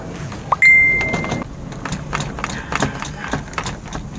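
Scattered light clicks and taps of a hand handling a car's plastic interior door trim. About half a second in there is one sharp metallic ping that rings for under a second.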